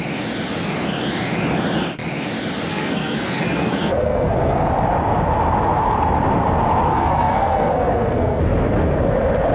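Fighter jet noise: a steady rushing noise with a high steady whine. About four seconds in it changes abruptly to a louder, lower rush of air as the ejection seat fires.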